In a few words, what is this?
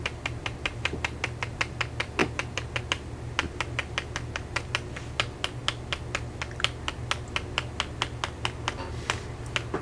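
spray bottle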